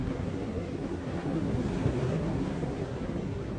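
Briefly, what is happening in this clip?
Small sea waves washing onto a sandy beach.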